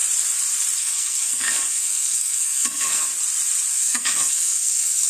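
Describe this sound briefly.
Wagyu steak frying in butter in a cast-iron skillet: a steady sizzle, with repeated short clinks and scrapes of a metal spoon against the pan as the hot butter is basted over the meat.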